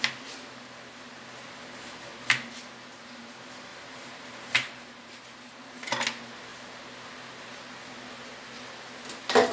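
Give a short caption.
Kitchen knife cutting slabs of raw pork belly on a plastic cutting board.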